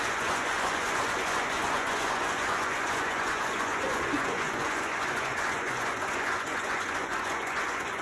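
An audience applauding, steady clapping that starts to die away near the end.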